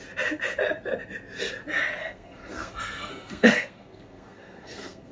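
Sharp hissing breaths, sniffing and heavy breathing from people eating extra-spicy buldak noodles, a reaction to the burn in mouth, eyes and nose. A sharper, louder breath or snort comes just before three and a half seconds in.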